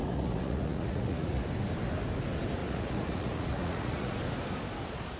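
Steady rush of ocean surf breaking on the beach, mixed with wind on the microphone.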